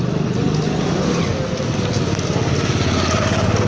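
A motorcycle engine running as it approaches, growing louder toward the end, with one sharp click a little over two seconds in.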